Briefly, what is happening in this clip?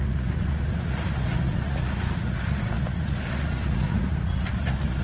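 Jeep Wrangler engines running at low speed as they crawl up a rocky trail, one towing an off-road trailer.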